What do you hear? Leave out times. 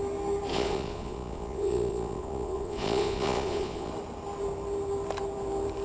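Train running, with a steady high wheel squeal over a low rumble.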